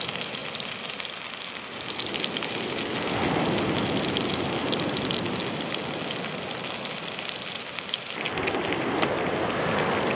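Rump steak sizzling in a frying pan over fire embers, a steady crackling hiss of frying fat. The sizzle changes abruptly about eight and a half seconds in, as the steak is turned with a spatula.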